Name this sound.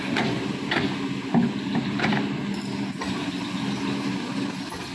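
excavator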